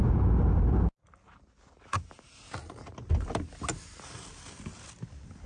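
Steady noise of a car driving along a road, which cuts off suddenly about half a second in. Then a few clicks and one sharper clunk as the car's inside door handle is pulled and the door unlatches and opens.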